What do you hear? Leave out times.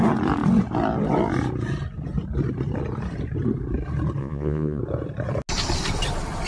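A pride of lions growling and roaring as they fight over a carcass while feeding, rough irregular calls.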